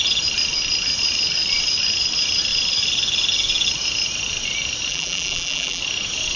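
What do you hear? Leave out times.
Night chorus of crickets.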